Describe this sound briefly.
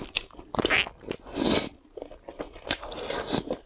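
Close-miked mouth sounds of a person eating wide noodles and sliced meat in chili sauce: continuous chewing, with several longer slurps as noodles are sucked in.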